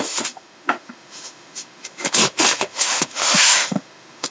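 Cardboard case knocked down onto a wooden desk, then a run of scraping and rubbing strokes on its taped top as the sealing tape is cut open.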